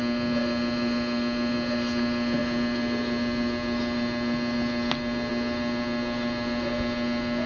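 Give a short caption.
A steady electrical hum at one unchanging pitch, with a few faint clicks.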